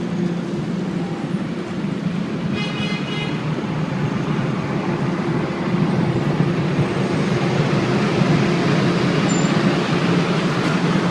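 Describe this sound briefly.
Ringling Bros. circus train passenger cars rolling slowly through a road grade crossing: a steady rumble with a constant low hum.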